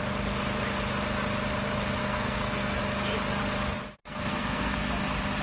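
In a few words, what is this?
pump engine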